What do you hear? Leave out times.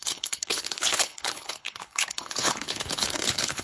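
Foil trading-card pack being crinkled and torn open by hand: dense, crackling rustle of the foil wrapper.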